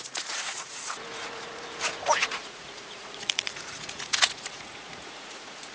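Pebbles crunching and shifting under hands and knees on a gravel beach, then a handful of sharp scrapes and clicks about two to four seconds in.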